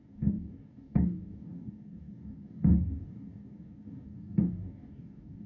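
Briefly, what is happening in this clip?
Five bangs from aerial firework shells bursting in the distance, each trailing off in a short echo.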